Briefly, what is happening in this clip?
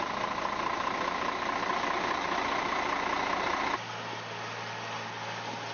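Wet concrete sliding down a concrete mixer truck's chute with a loud, steady rushing noise.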